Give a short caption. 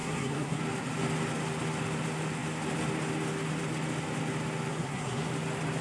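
A steady low hum over faint hiss.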